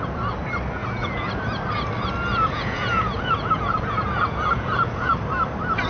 Afurada, Vila Nova de Gaia, Portugal - Estuario do Douro
Estuario do Douro. Mapa Sonoro do Rio Douro. Douros estuary. Douro River Sound Map.